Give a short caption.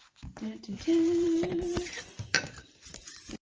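Handling noise from a phone being moved and propped up on a kitchen counter.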